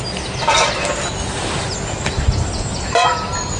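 Short calls from farmyard fowl, one about half a second in and a louder one near the end, over faint high chirping from small birds.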